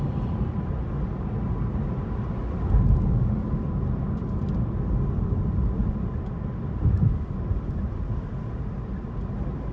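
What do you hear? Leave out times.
Car in motion: steady low road and engine noise.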